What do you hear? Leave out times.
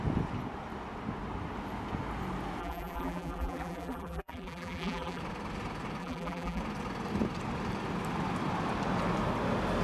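Street noise of passing public transport vehicles, engine and running noise in several short clips joined by abrupt cuts.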